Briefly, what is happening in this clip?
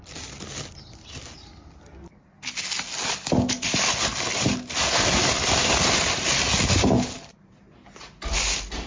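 Clear plastic bag crinkling and rustling as it is handled and pulled off a bowl of dough, in long noisy stretches with a few sharp knocks.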